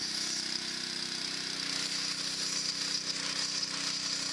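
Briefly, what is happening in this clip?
Small petrol engine water pump running steadily at constant speed, pumping water into a flooded rice paddy, with a steady high-pitched hiss over the engine note.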